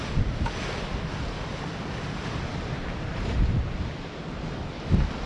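Wind-driven river waves breaking and washing against a concrete seawall, with strong gusty wind buffeting the microphone.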